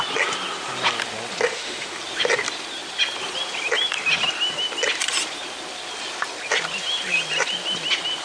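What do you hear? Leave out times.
Birds chirping in short repeated hooked calls, with scattered sharp clicks and snaps.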